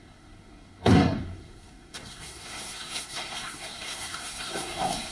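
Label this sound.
stirring sauce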